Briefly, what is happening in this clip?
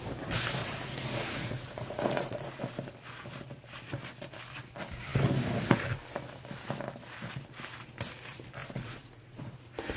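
Hands crushing and crumbling a pressed slab of cleaning powder (lemon Comet, baking soda and chalk): soft crunching as the slab breaks, and powder rustling and pattering as it is squeezed through the fingers. It comes in irregular bursts.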